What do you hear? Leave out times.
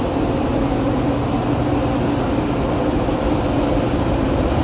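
Montreal Metro rubber-tyred train running through the station: a steady low rumble with a steady hum.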